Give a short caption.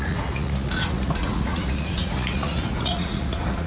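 Hand mixing rice with runny lentil dal on a stainless steel plate: soft wet squelching with scattered sharp clicks as the steel bowl touches the plate, over a steady low hum.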